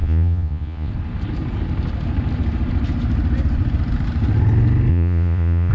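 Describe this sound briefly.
Small motorcycle engine running as it is ridden.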